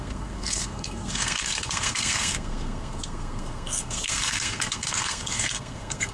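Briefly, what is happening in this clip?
Close-up chewing and biting of McDonald's french fries, with several short crisp rustles, likely the paper fry bag as fries are taken out, over a low steady rumble.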